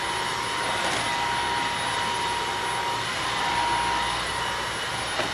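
Tesvor R5 cordless wet-dry floor scrubber running, a steady motor whine with the rush of its suction and roller, as it is pushed over a spill of wet dirt and water on a hard floor. A small click near the end.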